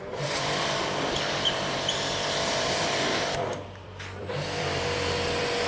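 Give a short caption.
Portable electric pressure washer running with the hiss of its water jet.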